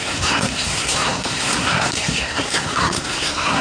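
Water buffalo chewing and tearing at sweet potato vines and leaves: an irregular run of crunching and snapping clicks.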